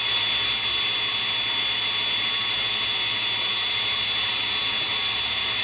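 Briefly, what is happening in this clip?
Sherline cam grinder's grinding-wheel spindle running steadily: a constant high-pitched whine over a hiss, with a low hum beneath.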